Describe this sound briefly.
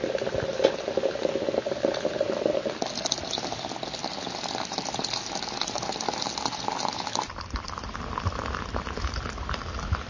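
Water poured in a thin stream into a glass teapot of dried herbs and flowers, splashing steadily, its pitch rising as the pot fills.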